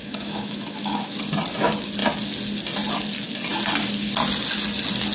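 Eggs with green onions sizzling in hot oil in a frying pan. From about halfway a metal spatula scrapes and taps against the pan several times as it works under the eggs. The sizzle grows louder toward the end.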